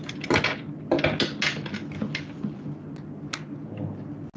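Clicking and tapping on a laptop's keys, several quick clicks in the first two seconds and then a few scattered ones, over a steady low hum.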